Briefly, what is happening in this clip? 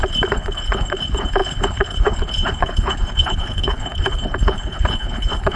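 A dog running on a dirt trail, heard through an action camera strapped to its back: its harness and the camera mount rattle rhythmically with every stride, with a steady high tone underneath.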